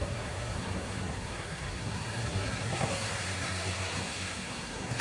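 Polaris 250 4x4 ATV engine running steadily at a low, even pitch, with a couple of sharp clicks near the end.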